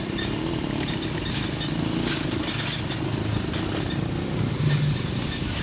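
Small motorcycle engine running and coming closer, growing a little louder toward the end.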